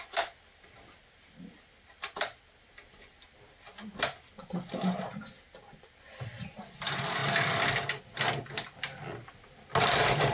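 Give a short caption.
Domestic flatbed knitting machine: a run of sharp metallic clicks as needles and fittings on the needle bed are handled.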